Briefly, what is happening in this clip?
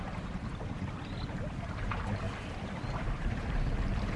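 Brown bear (grizzly) cubs nursing, making a steady, pulsing, motor-like hum.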